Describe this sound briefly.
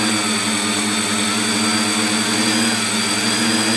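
Tricopter's three electric motors and propellers running, heard from a phone mounted on the craft.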